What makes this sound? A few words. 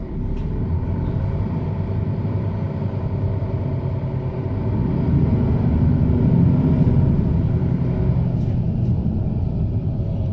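bus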